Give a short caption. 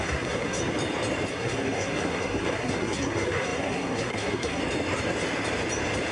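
Freight cars of an intermodal piggyback train rolling past close by: a steady rumble of steel wheels on rail with the clickety-clack of wheels over rail joints.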